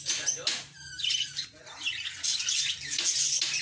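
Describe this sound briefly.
Budgerigars chattering, a quick run of high chirps, squawks and warbling with many short sharp notes.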